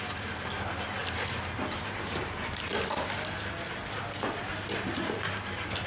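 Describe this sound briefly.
Small dogs panting and whining, with scattered light clicks and taps.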